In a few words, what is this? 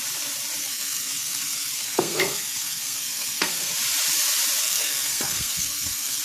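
frying food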